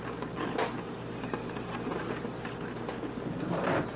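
Metal spoon stirring thick anchovy dipping sauce in a plastic tub, with a light clink about a second in and a louder knock near the end.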